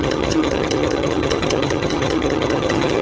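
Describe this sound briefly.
Electric sewing machine stitching a seam in a strip of T-shirt fabric.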